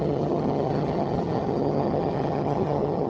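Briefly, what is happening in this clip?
Electric commuter train moving along a station platform, its running noise growing louder while a faint motor whine climbs in pitch as it gathers speed.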